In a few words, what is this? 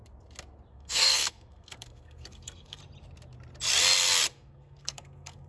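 electric ratchet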